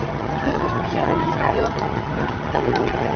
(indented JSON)
{
  "title": "Linjiang Park., Da’an Dist., Taipei City - in the Park",
  "date": "2012-02-13 20:09:00",
  "description": "Park at night, Traffic noise, in the Park, A group of middle-aged women are practicing dancing\nSony Hi-MD MZ-RH1 + Sony ECM-MS907",
  "latitude": "25.03",
  "longitude": "121.56",
  "altitude": "21",
  "timezone": "Asia/Taipei"
}